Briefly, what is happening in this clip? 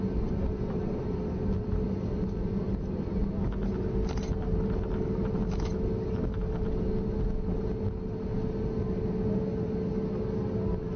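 Airbus A320neo cabin noise while taxiing: a steady low rumble from the CFM LEAP-1A engines at idle and the wheels rolling on the taxiway, with a steady hum and a couple of faint clicks.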